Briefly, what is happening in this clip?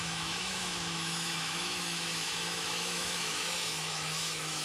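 Alcohol-burning Case International light super stock pulling tractor running flat out under load down the track, a loud steady engine note with heavy exhaust noise.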